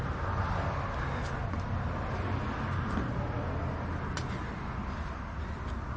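Steady low rumble of outdoor background noise, with a few soft thuds of hands and feet landing on the asphalt driveway during burpees.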